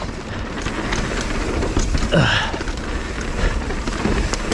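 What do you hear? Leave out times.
A mountain bike riding fast down a dirt and rock singletrack. The knobby tyres rumble over the ground while the bike rattles and knocks over roots and rocks, giving a dense run of small clicks and clunks.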